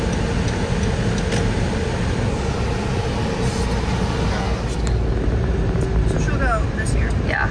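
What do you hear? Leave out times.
Road and tyre noise heard from inside a moving car's cabin, a steady low rumble.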